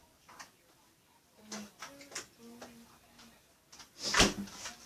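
Kitchen handling sounds: a few light clicks and knocks, then a louder knock about four seconds in, like a door or drawer shutting.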